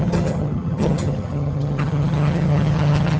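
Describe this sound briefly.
Cummins 8.3-litre inline-six diesel engine of a refuse truck running steadily at a low speed.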